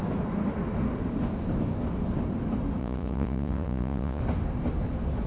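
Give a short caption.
Kalka–Shimla narrow-gauge toy train running slowly along the track, heard from the coach: a steady rumble of wheels on rail with a few faint clicks.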